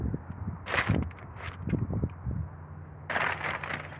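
Footsteps scuffing on dirt and broken cinder block, with a few short scrapes about a second in and a longer rustle near the end.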